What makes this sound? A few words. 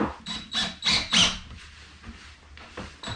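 cordless drill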